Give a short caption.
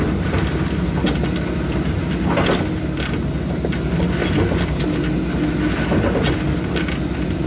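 Link-Belt 160 excavator's diesel engine running steadily under load, with scattered cracks and knocks of wooden debris breaking and falling as the bucket works the demolition pile.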